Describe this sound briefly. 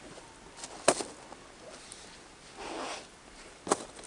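Rustling and scraping as leather hiking boots are pulled off and Chaco strap sandals put on, with the sandals' webbing straps sliding.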